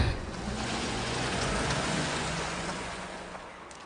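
A car passenger door shut with a single solid thud, followed by a vehicle hum that swells and fades away over about three seconds.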